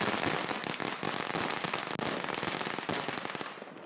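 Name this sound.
firework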